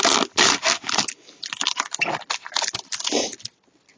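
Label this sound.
foil wrapper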